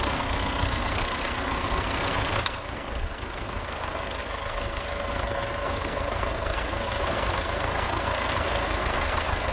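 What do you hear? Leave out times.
Tractor engine running steadily under load as it pulls a mounted plough through the soil.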